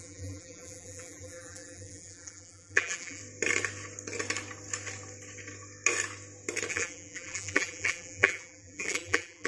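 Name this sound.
spoon in pot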